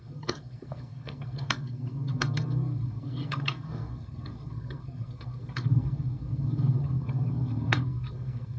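Small screwdriver turning a tight screw in the plastic battery cover of a toy washing machine: irregular clicks and light scrapes, a few sharp ones standing out, over a steady low hum.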